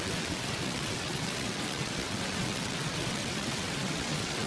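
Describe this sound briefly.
Swollen river in flood rushing over a weir, a steady wash of churning white water.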